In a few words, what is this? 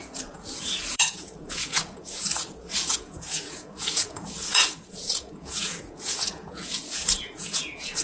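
food mashing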